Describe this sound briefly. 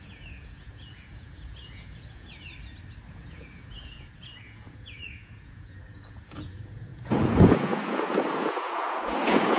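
Small birds chirping repeatedly.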